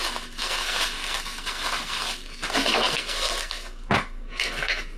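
Plastic packaging crinkling and rustling as a Funko Soda can is handled, with a couple of sharp taps about four and five seconds in.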